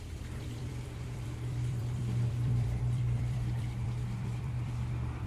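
Drain pump of a GE TD1140PB top-load washing machine running with a steady low hum that swells a little midway, pumping the water out of the tub before the spin stage.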